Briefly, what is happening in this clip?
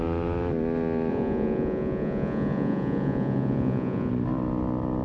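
A 150cc single-cylinder sport bike engine heard from an onboard camera at racing speed. Its pitch climbs as it accelerates and drops sharply when the throttle is closed for the corners, several times over. Wind buffets the microphone throughout.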